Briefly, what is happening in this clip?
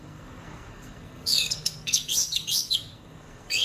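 Orange-headed thrush singing in about six spells of rapid, high, varied phrases separated by short pauses. It is a caged bird the keeper calls half in breeding condition, singing steadily.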